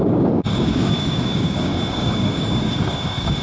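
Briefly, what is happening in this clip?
Stationary JA-class steam locomotive simmering.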